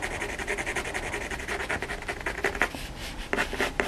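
Water-soluble colouring pencil scratching across watercolour paper in quick, short shading strokes, faint and rhythmic at several strokes a second.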